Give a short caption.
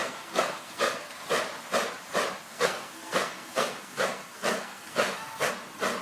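Hunslet 'Austerity' 0-6-0ST saddle-tank steam locomotive working hard up a gradient with a loaded freight train.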